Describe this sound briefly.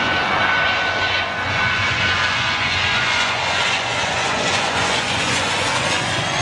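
Boeing 737's twin turbofan engines running at takeoff power as the airliner accelerates down the runway and lifts off. The sound is a steady jet roar.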